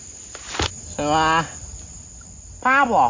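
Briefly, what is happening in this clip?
A voice holding two long, slightly falling notes.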